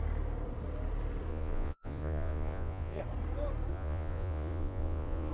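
Car engines idling close by, a steady low rumble. The sound cuts out completely for an instant a little past one and a half seconds in.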